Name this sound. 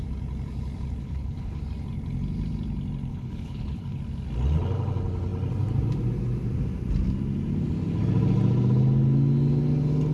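car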